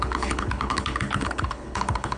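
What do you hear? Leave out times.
Continuous fast typing on a NuPhy Air75 low-profile keyboard with stock, unlubricated Gateron Red low-profile linear switches: a dense, steady stream of key clacks.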